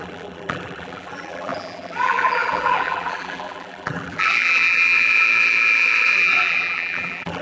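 Basketball scoreboard horn sounding once, a loud steady tone for about two seconds, as the game clock hits zero to end the period. Its tone rings on in the hall after it stops. Before it come a few basketball bounces on the hardwood floor and shouting voices.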